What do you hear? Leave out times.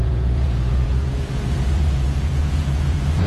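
Motorboat running at speed through chop: a steady low engine drone under rushing water, spray and wind buffeting the microphone.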